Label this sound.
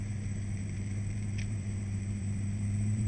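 car engine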